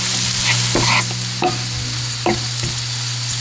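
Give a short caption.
Diced shallots sizzling in oil in a nonstick frying pan, stirred with a wooden spatula that knocks and scrapes against the pan in a string of sharp clicks.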